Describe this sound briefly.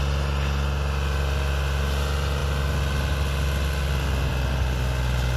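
New Holland Al-Ghazi 65 hp tractor's diesel engine running steadily under load as it hauls a heavily loaded sugarcane trolley.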